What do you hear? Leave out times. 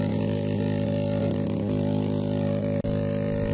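Small two-stroke brushcutter engine with a straight-through exhaust, driving a homemade go-kart.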